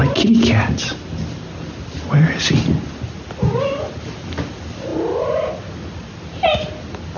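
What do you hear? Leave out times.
A house cat meowing softly several times, short calls that rise and fall in pitch.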